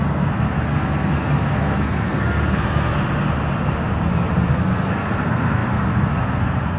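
Steady outdoor background noise, a low rumble under an even hiss, with no distinct events.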